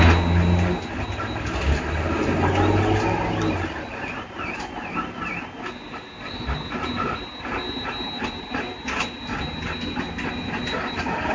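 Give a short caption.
Ultimaker 3D printer running a print, its stepper motors whining in pitches that rise and fall as the print head moves, with frequent small ticks.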